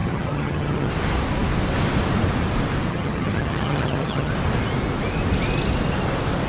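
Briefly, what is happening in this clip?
Steady rushing noise of ocean surf, with a few faint, short, high calls rising and falling over it now and then.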